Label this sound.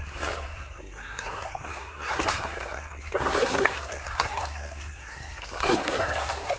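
boat hull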